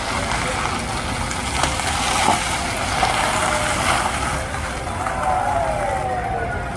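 Steady outdoor background noise, like wind and distant traffic. A sharp click comes about two seconds in, and faint calls that glide down in pitch come near the end.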